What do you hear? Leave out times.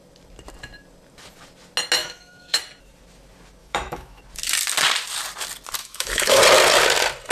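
Ice cubes rattling in a plastic ice bin and clinking into a glass in several stretches of clatter, after a few light knocks.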